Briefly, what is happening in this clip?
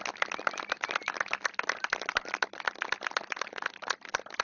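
Audience applauding: many hands clapping in a dense, steady patter that breaks out suddenly.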